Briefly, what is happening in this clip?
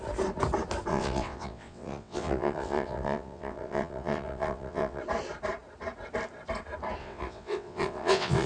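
A Great Pyrenees panting steadily, in quick short breaths.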